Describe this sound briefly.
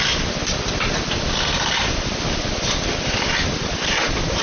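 Carving knife paring a pine duck decoy's bill, rounding it off.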